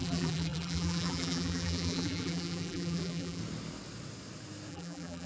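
Small motorcycle engine running as it passes close by, loudest at the start and fading away after about four seconds.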